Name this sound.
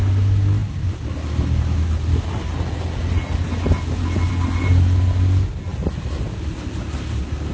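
wind noise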